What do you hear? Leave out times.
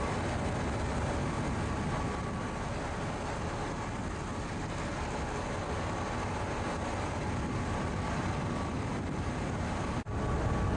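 Steady drone of a ferry's engines under way, with a low rumble of wind and rushing water.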